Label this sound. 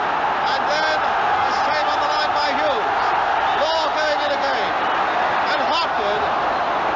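crowd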